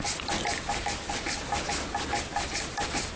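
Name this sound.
screwdriver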